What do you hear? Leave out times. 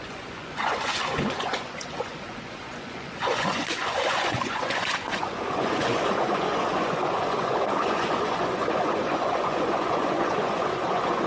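Water splashing in three short bursts.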